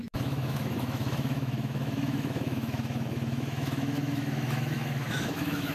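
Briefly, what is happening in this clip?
A small motorcycle engine running steadily at an even speed.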